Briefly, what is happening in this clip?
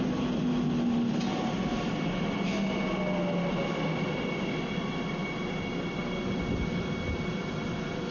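Seoul Line 3 subway train running, heard from inside the passenger car: a steady rumble and rush of the moving train.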